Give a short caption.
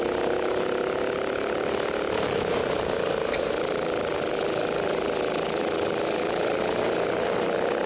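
Rental kart engine running under racing load, heard close up from onboard, its pitch shifting slightly up and down with the throttle through the corners.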